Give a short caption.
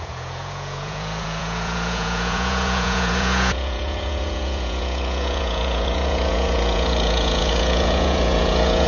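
Small lawn tractor engines working through deep snow.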